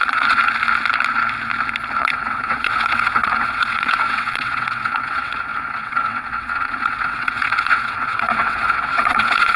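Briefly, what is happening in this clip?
Hurricane wind and rain hitting a camera mounted on the outside of a moving pickup truck.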